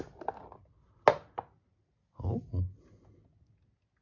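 Handling of plastic storage tubs and lids: a few sharp clicks and knocks, the loudest about a second in. Two short low sounds follow a little later, then it goes nearly quiet.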